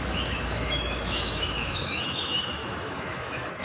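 Steady hiss of a pressure-washer jet spraying water onto a motorcycle's rear wheel, with a low hum that drops away about halfway through. Faint bird chirps, a little louder near the end.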